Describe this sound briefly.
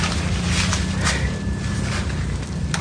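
Cucumber leaves and vines rustling and crackling softly as a hand handles them.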